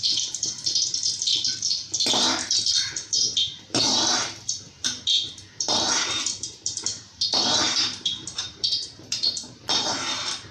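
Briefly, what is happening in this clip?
Small pieces sizzling as they fry in hot oil in a steel kadai, with a metal ladle stirring and scraping the pan in short, repeated swells.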